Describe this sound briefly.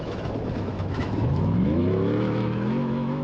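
Prerunner pickup truck's engine revving up and down as it slides on loose desert dirt.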